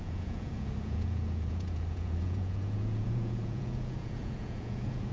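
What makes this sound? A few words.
car engine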